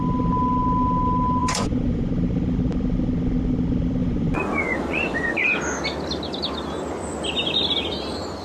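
Steady electrical hum of an old TV monitor with a high test-pattern tone, which stops with a sharp click just under two seconds in. After a few seconds this gives way to birds chirping over a faint hiss.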